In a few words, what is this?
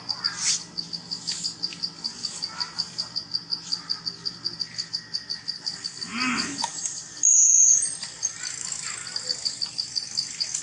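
insects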